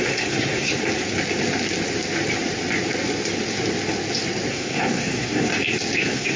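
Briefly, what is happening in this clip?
Rice paper mushroom rolls deep-frying in a saucepan of hot oil, a steady sizzle.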